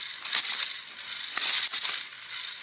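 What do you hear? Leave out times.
Battery-powered toy trains running on plastic track.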